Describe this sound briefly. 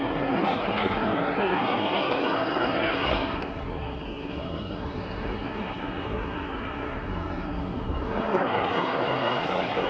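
Jet engine of the Boeing X-45 unmanned aircraft running.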